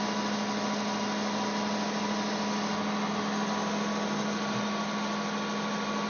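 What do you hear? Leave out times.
Coil generator test rig running: a steady electrical hum with a strong low drone near 200 Hz and a fainter high whine.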